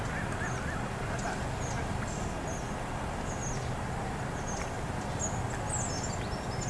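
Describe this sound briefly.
Birds calling over a steady low background noise.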